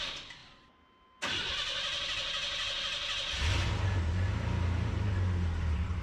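Chevrolet S10 pickup's carbureted engine being cranked on the starter while the carburetor is still dry. The first crank stops about half a second in, a second crank starts shortly after, and the engine catches about three and a half seconds in and keeps running steadily.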